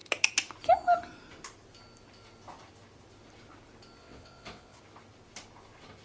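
African grey parrot vocalising: a quick run of sharp clicks about half a second in, then a short call that rises and falls in pitch. A few fainter single clicks follow.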